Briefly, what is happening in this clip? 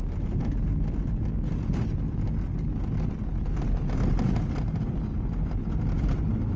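Steady low rumble of road and wind noise inside a moving car.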